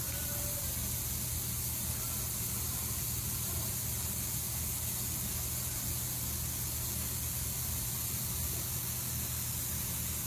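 Steady operating-room background noise: a low, even hum under a constant hiss, unchanging throughout.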